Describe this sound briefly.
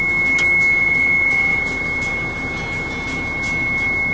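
Hino Profia truck's diesel engine running, heard from inside the cab as the truck moves slowly, with a steady high-pitched tone held throughout.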